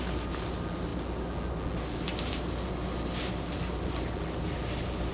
Soundscapes > Indoors
Working at office with open window
ambiance, click, computer, keyboard, mouse, office, typing